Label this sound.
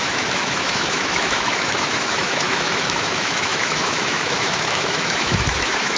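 stream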